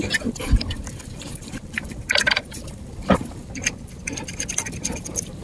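Small metal clicks and taps of a disc brake caliper, its mounting adapter and bolts being handled and fitted. These are scattered single ticks, with a short quick cluster about two seconds in.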